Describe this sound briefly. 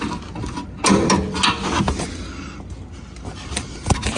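Spring-loaded quick-disconnect sway bar links being unclipped by hand: a series of sharp clicks and clacks as the collar is pulled and the link end pops off its stud, with rustling handling between them.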